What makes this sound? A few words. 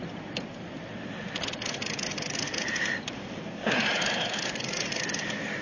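fishing reel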